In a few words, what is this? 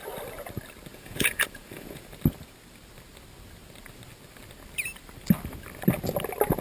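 water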